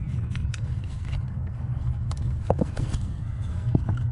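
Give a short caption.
Steady low rumble with a few light clicks and taps of hands and camera working around the back of a car headlight.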